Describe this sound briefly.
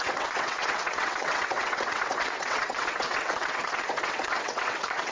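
A small crowd applauding steadily: a dense patter of many people's hand claps.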